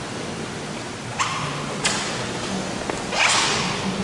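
Three short, sharp clacks in a reverberant room, about one and a half seconds in, two seconds in and, loudest, about three and a half seconds in, over a faint low room hum.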